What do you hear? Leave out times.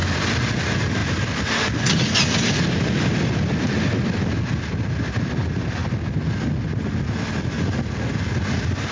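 Van's engine and road noise while driving slowly through a city street.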